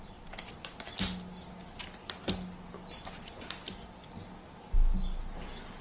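Tarot cards being handled and laid on a table: a scattering of light clicks and taps. Near the end comes a low thump.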